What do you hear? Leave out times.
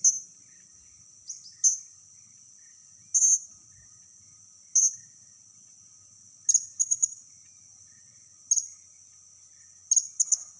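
Blue-crowned hanging parrot (serindit) calling as a lure.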